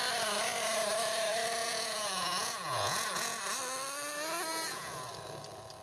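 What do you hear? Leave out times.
Team Associated MGT 8.0 nitro RC monster truck's small glow engine revving up and down as the truck drives.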